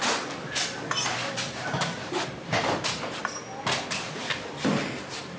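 Knife chops on coconuts: sharp, irregular knocks about once or twice a second, with voices in the background.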